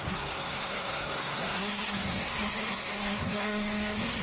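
Quadcopter's electric motors and propellers whining steadily as it lifts off and hovers, with a low hum and a high-pitched whine; the pitch steps up slightly about two seconds in as the motors speed up.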